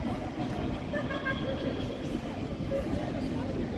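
City street ambience: steady traffic rumble with distant voices of people nearby.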